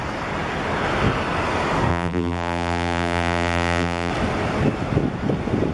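Wind buffeting the microphone over a steady rush of churned sea water beside a passing container ship. The rush swells in the first few seconds, and the wind grows gustier near the end.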